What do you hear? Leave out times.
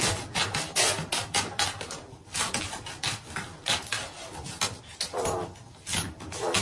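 Kittens play-fighting: faint, irregular scuffling and clicking of paws and claws on a mat, with a few brief, faint kitten cries.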